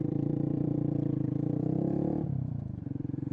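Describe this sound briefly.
Sinnis Hoodlum 125cc motorcycle engine under way, heard from the rider's seat.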